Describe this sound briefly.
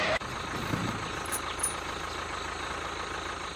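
Tractor engine running steadily, with a few brief dips in level.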